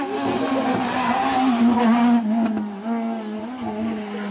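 Rally car engine running hard as the car passes, with a loud rush of noise over it. About one and a half seconds in, the engine note steps down in pitch as the car slows into a bend.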